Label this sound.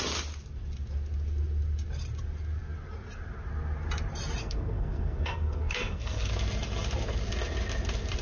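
plastic wrap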